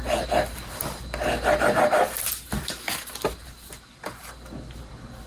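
Soft rubbing and scraping of a Tombow liquid glue bottle's tip on cardstock, along with cardstock pieces being handled. It is a run of short scrapes and a few light clicks over the first three seconds or so, then it fades to faint handling.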